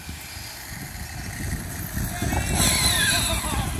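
Brushless electric motor of a radio-controlled monster truck whining, its pitch gliding up and down as it speeds up and slows, starting about two seconds in, over a steady low rumble.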